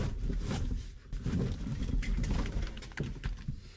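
Rear bench seat bottom of a car being pulled up and out: the seat cushion and its springs rub, creak and knock irregularly as it is hauled free.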